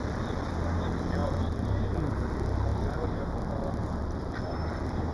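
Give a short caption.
A motor vehicle's engine running.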